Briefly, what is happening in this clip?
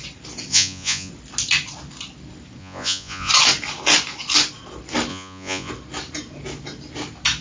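A person chewing and biting a mouthful of spicy beef curry and rice.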